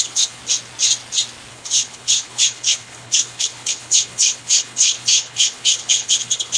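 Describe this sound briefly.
Razor strokes: a 3D-printed injector razor with a Schick blade scraping stubble from lathered skin.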